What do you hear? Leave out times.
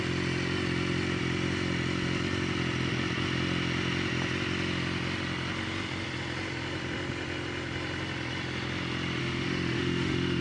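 BMW S1000RR's inline-four engine idling steadily, getting slightly louder at times as the camera nears the bike.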